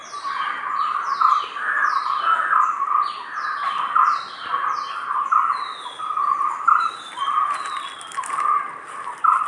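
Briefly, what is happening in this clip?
A chorus of several birds calling and singing without pause. Dense chirping sits at a middle pitch, over it high notes slide downward again and again, and short runs of quick high notes come and go.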